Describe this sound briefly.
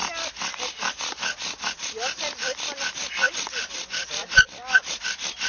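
Bow drill being worked: the wooden spindle grinding in the fireboard notch with a rasping, squeaky rub in a fast, even rhythm of strokes as the bow is sawn back and forth, with smoke showing that the friction is heating the hearth toward an ember.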